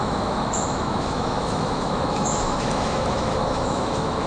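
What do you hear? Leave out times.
Woodland insect drone: a steady high-pitched whine.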